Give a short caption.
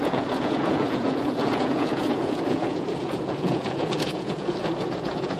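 Automatic car wash heard from inside the car's cabin.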